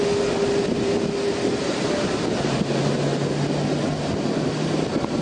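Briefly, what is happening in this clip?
Jet airliner engines at taxi power. First an Airbus A320-type twinjet's high, steady whine over the rush of its engines.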